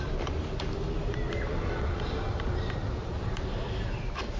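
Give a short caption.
Light metallic clicks and taps of an aftermarket GMA scooter side mirror being turned and screwed onto its handlebar mount by hand, over a low background rumble.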